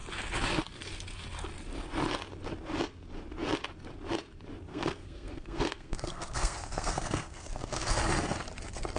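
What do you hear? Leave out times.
Ice and freezer frost being bitten and chewed close to the microphone: a continuous run of hard, irregular crunches.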